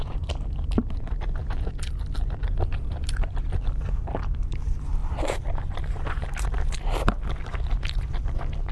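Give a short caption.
Close-miked chewing and biting of steamed shrimp dumplings (har gow), with many small mouth clicks over a steady low hum.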